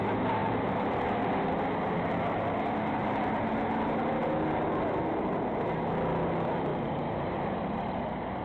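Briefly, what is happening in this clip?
Several enduro race cars' engines running at speed around an asphalt oval. The engines overlap in a continuous, loud sound whose pitch rises and falls as cars pass.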